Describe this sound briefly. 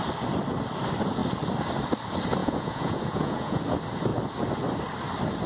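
Express passenger train running at speed, heard from on board: a steady rumbling, rushing noise of wheels on the track.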